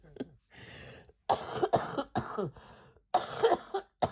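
A woman coughing: a fit of several rough coughs in quick succession, starting about one and a half seconds in, from a lingering cold.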